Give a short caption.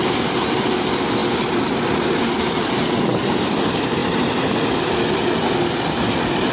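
Paddy combine harvester running steadily: a loud, even mechanical noise with a faint engine hum that wavers slightly in pitch.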